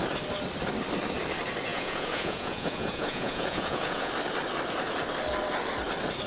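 Handheld gas blowtorch hissing steadily as it browns eggs on a roti canai on a flat steel griddle, with dense crackling from sizzling on the hot plate.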